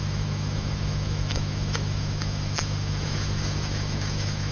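A faint steady low hum and hiss, with a few light ticks and then one sharp, loud click just under two and a half seconds in.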